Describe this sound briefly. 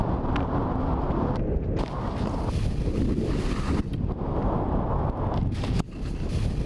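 Wind buffeting an action camera's microphone while skiing at speed, mixed with skis sliding over snow: a loud, steady rush with a few brief dips.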